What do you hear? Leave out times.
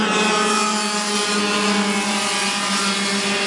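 Yamaha cadet-class two-stroke kart engines racing past, their pitch rising and falling as the karts accelerate out of corners and ease off into them.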